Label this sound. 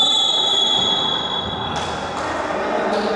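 whistle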